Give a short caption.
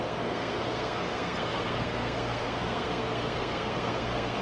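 Steady mechanical hum with a fan-like whir and a low drone.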